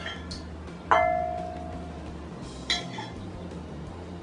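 A metal spoon clinking against glassware three times; the second strike, about a second in, rings on briefly with a clear tone.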